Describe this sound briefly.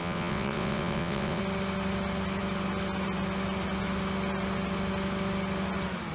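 A 31-horsepower fuel-injected Kohler twin-cylinder engine running steadily at roughly 2,500 to 3,000 rpm.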